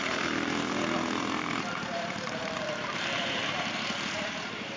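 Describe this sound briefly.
Engines of racing ride-on lawn mowers running as they lap the track.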